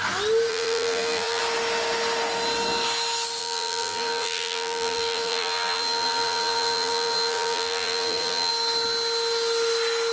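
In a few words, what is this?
vacuum motor blower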